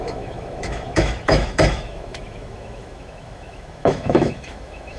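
Blacksmithing tools knocking on metal at the forge bench: three sharp clanks a little past a second in, then two more about four seconds in.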